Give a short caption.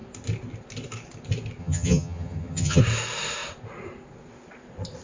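Irregular small clicks and taps of a precision screwdriver turning screws into a 3D-printed plastic motor clamp and bracket.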